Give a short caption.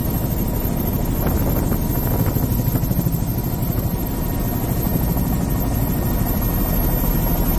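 Tour helicopter's rotor and engine running steadily in flight, a dense low drone with a fast rotor flutter.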